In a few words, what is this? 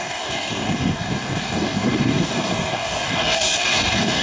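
steam train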